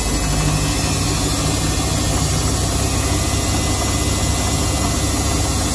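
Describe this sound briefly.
Samsung front-loading washing machine in the wash phase, its drum motor humming steadily as the drum tumbles the load through water and suds.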